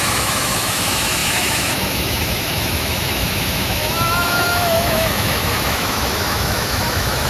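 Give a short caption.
Waterfall pouring into its rock pool.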